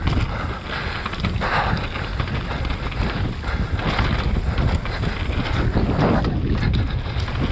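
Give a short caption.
Wind buffeting an action camera's microphone as a mountain bike rides fast down a dirt forest trail, over a continuous rumble of tyres on the ground.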